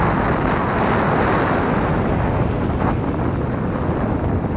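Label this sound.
wind noise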